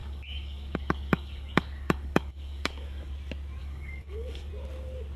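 A wooden stirring stick knocks against the inside of a stainless steel mug as dry flour, yeast and salt are mixed: about eight sharp, irregular clicks. Birds call in the background, with a dove cooing near the end.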